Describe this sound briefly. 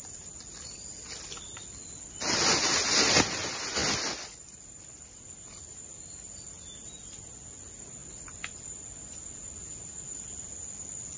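Steady high-pitched buzzing chorus of insects.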